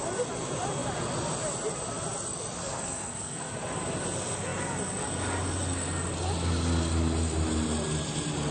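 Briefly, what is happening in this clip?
Twin-engine turboprop airplane flying a display pass, its engines and propellers droning steadily.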